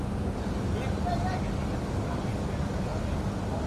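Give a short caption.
Steady low hum and rumble of a crowded event space, with faint, scattered voices of the surrounding crowd now and then.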